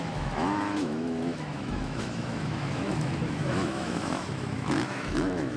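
Four-stroke motocross bike engine revving up and backing off in repeated surges, about four times, as the throttle is worked through jumps and corners.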